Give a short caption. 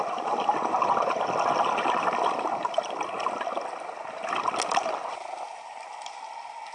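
Underwater bubbling and gurgling from scuba divers' exhaled breath through their regulators.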